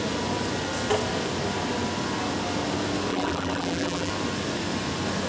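Steady hum and hiss of a metro station's ventilation and air conditioning, with a faint short click about a second in.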